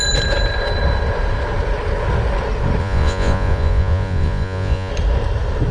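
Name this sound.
bicycle bell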